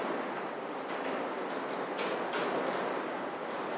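Steady hiss of room noise, with a few faint clicks.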